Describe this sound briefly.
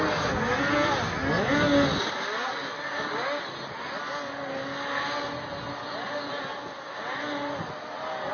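Snocross race snowmobiles' two-stroke engines revving up and down again and again as several sleds run the track.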